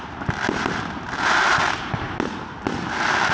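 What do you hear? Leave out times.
Aerial fireworks shells launching and bursting in quick succession.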